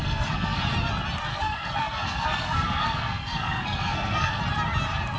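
A large flock of whooper swans calling together: a dense, steady chorus of overlapping trumpeting calls.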